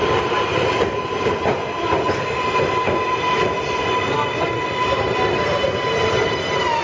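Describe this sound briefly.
New York City Subway R142A train pulling into an underground station and braking to a stop.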